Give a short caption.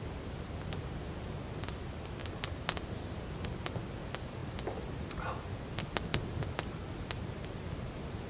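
Open wood campfire crackling, with irregular sharp pops and snaps, sometimes several close together, over a faint steady hiss.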